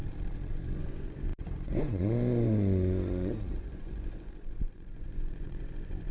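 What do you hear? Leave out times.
2018 BMW S1000RR's inline-four engine running at low speed in city traffic.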